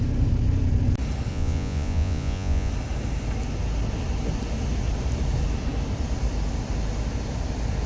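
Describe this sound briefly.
Steady low rumble of a moving bus's engine and tyres heard from inside the cabin.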